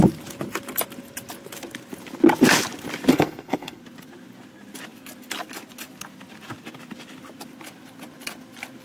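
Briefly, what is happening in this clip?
Repeated gritty scrapes and knocks of a hand tool working dry soil and stones over a buried drainage pipe.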